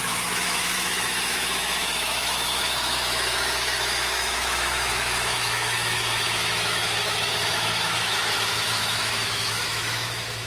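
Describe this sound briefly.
A cargo boat's engine running steadily as the boat pushes upstream through a sluice gate against a strong current, over the loud rush of fast water churning through the gate.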